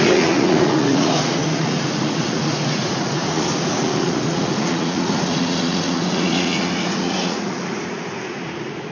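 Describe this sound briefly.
A field of Sportsman-class stock cars racing past, their engines' pitch dropping as the cars go by and rising again as they accelerate.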